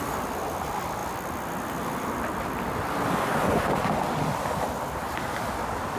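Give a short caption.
Road traffic on the bridge deck: cars driving past close by, a steady tyre and engine noise.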